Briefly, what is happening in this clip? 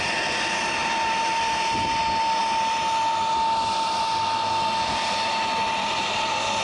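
De Havilland Vampire's Goblin turbojet running at taxi power: a steady, high whine that sags very slightly in pitch, over a continuous jet rush.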